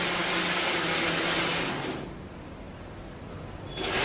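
Electric kitchen mixer grinder running in pulses: the motor runs at full speed, is switched off about two seconds in and winds down, then starts again near the end.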